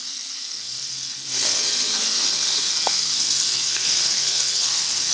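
Steady, loud hiss of rushing air with a faint low hum under it, stepping up in loudness about one and a half seconds in and then holding steady.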